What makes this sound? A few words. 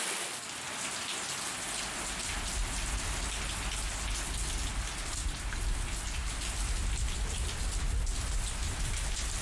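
rain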